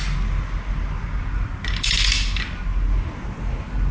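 Ratchet of a torque wrench clicking as a timing cover bolt is wound in: a single click near the start, then a quick run of about ten clicks around the middle.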